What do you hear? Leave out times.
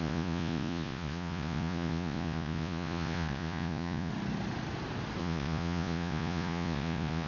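Dense road traffic of many motorcycles and cars at close range: a steady mass of small engines running together, their pitches rising and falling as riders move off.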